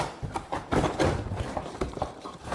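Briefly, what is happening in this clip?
Cardboard packaging being handled and torn away from a bicycle front wheel: irregular rustling and scraping of cardboard with a few louder tearing bursts.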